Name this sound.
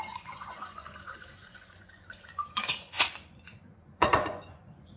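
pouring water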